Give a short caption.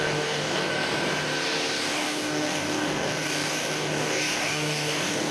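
115 hp outboard motor running steadily at cruising speed, with the rush of spray and wind over the hull as the boat planes across choppy sea.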